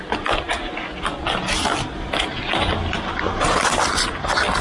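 Spare engine parts and their packaging being handled: irregular rustling with light clicks and knocks, busiest and loudest about four seconds in.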